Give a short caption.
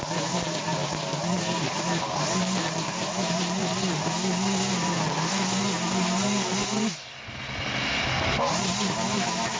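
Petrol string trimmer (weed eater) engine running at high speed while its line cuts overgrown grass.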